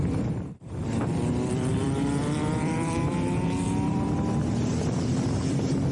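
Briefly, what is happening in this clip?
Motorcycle engine running on the move, with wind and road noise, heard from the rider's own bike.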